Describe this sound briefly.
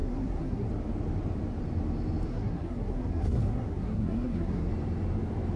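Steady road and engine rumble inside a moving car's cabin, slowly growing louder.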